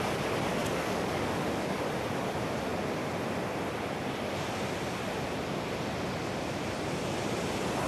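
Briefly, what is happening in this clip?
Ocean surf breaking and washing up a sandy beach: a steady rush of waves that swells and eases slowly.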